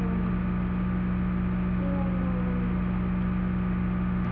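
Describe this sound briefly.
A steady low electrical hum, with a couple of faint light clicks from small plastic toy figures being handled.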